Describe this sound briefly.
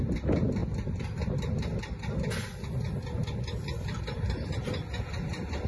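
Heavy diesel construction machinery running continuously, with a rapid, even knocking throughout.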